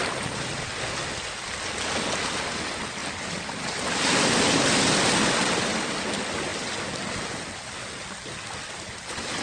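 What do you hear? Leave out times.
Sea surf washing and breaking on a rocky shore.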